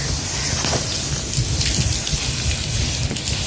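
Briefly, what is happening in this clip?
Garden hose spraying a fine jet of water over rooftop solar panels to wash them: a steady hiss of spray, with a few faint clicks.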